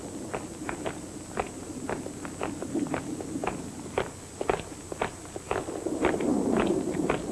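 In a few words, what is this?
marching footsteps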